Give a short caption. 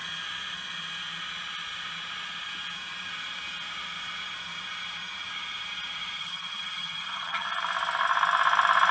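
Small electric motors of a model railway whirring during an automatic locomotive exchange by transfer table.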